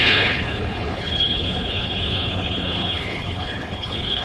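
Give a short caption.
Outdoor ambience: a steady low rumble of distant traffic under faint high bird chirps and calls.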